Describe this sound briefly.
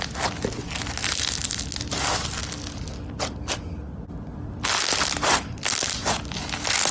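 Foam-bead slime being stretched, squished flat and poked by hand: dense crunching and crackling of the foam beads with bubble pops.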